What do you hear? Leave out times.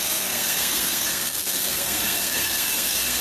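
MIG welding arc on steel: a steady crackling hiss.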